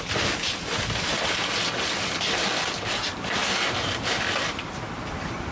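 Plastic trash bag rustling and a few knocks from a wheeled plastic garbage bin as a bag of rubbish is dropped in.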